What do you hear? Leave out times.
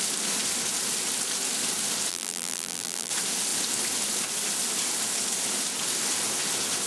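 Heavy rain pouring down in a thunderstorm, a steady loud hiss of a downpour with no break.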